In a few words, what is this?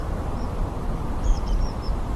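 bird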